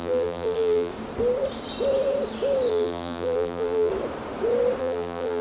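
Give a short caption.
A pigeon cooing.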